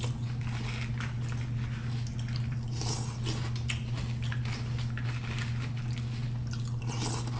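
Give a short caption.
Close-up chewing and crunching of Post Honey Maid S'mores cereal (graham pieces, chocolate puffs and marshmallows in milk), with soft clicks of spoons in the bowls, over a steady low hum.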